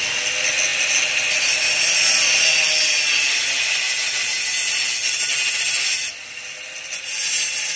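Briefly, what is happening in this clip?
Angle grinder cutting metal, a steady high-pitched grinding hiss.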